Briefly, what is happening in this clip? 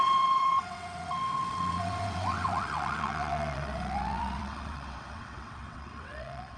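A fire engine's diesel engine running steadily.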